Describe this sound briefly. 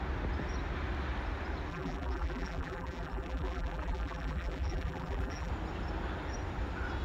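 Outdoor ambience: a steady low rumble of wind on the microphone, with faint high bird chirps now and then.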